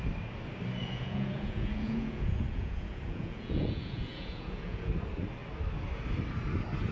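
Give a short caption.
Steady city traffic noise coming through an open-sided elevated station walkway.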